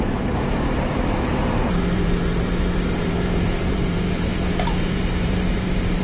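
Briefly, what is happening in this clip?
Motorcycle engine running at a steady cruising speed, heard from on the bike with a constant rush of wind and road noise.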